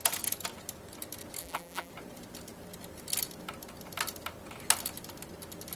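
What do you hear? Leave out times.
Wire cutters and a screwdriver worked on stiff copper electrical wiring at a receptacle.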